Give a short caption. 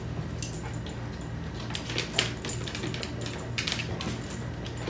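Scattered light clicks and faint metallic jingles from an Entlebucher Mountain Dog puppy moving about on a hardwood floor: claws ticking on the boards and its collar jingling, over a low steady hum.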